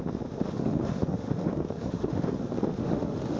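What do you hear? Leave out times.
Wind rushing over a bike-mounted camera's microphone during a fast bicycle descent, a steady noisy rumble mixed with tyre noise, with small scattered knocks from the bike going over the road surface.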